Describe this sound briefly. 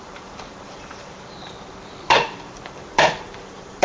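Hammer blows on timber during deck building.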